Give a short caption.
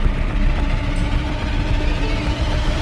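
Steady outdoor background noise with a low rumble and no clear events, the kind left by wind, rain or distant traffic.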